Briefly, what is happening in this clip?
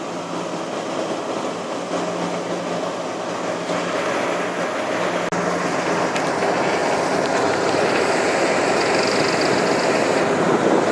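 A river ferry's engines drone steadily under a rush of wind and water on the open deck.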